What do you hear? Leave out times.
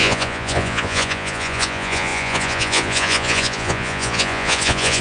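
Wood campfire crackling, a dense run of sharp pops and snaps.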